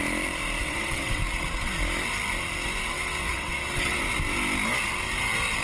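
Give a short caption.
Motocross bike engine revving up and down through a lap of a dirt track, close to the handlebar-mounted microphone, its pitch rising and falling again and again with the throttle.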